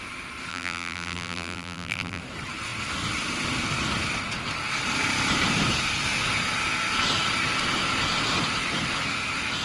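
Motorcycle engine running under wind rush while riding at road speed, growing louder from about three and a half seconds in and easing off near the end. A sharp click about one and a half seconds in.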